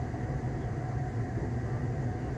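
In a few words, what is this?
train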